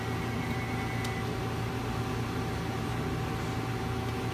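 2007 Mazak Nexus QTN 250MSY CNC lathe running with a steady hum and a steady mid-pitched whine over it. A faint high tone fades out about a second in, and there is one faint tick.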